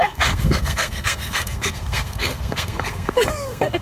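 Breathless, wheezy laughter in quick breathy gasps, about four or five a second, with wind rumbling on the phone's microphone and a short squealing laugh near the end.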